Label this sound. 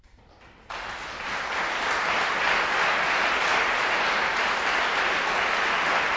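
applause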